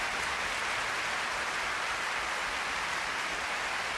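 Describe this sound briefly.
Audience applauding.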